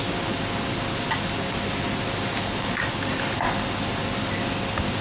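Steady background hiss with a faint hum, and a few small clicks and taps scattered through it, the loudest about three and a half seconds in.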